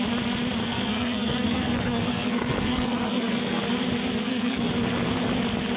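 Multirotor drone's motors and propellers running steadily, a constant buzzing whine with a rough low rumble under it, heard from the camera carried on the drone.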